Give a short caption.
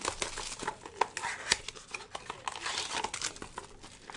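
Topps Triple Threads trading-card boxes being torn open and their foil-wrapped packs pulled out and handled, with irregular cardboard tearing, rustling and foil crinkling.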